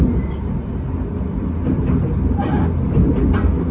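Enoshima Electric Railway electric train running along its track, heard from inside the car: a steady low rumble of wheels and running gear, with two short bursts of hiss about three seconds in.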